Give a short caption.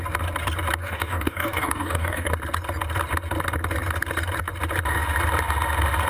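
Sprint car's V8 engine heard from the onboard camera in the cockpit.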